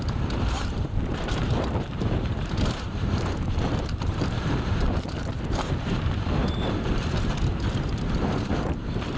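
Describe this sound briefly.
Wind buffeting a bike-mounted camera's microphone at speed, mixed with the constant rattle and knocking of a downhill mountain bike's tyres, chain and frame over rough dirt and rocky trail.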